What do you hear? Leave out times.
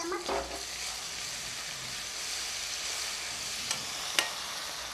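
Onions with ginger-garlic paste frying in hot oil in a pan, stirred with a spoon.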